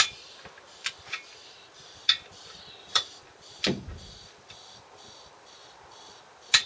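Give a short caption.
Sharp metallic clicks from a torque wrench as the Land Rover Series 3 clutch pressure plate bolts are tightened to 25 lb ft, about eight single clicks at irregular intervals.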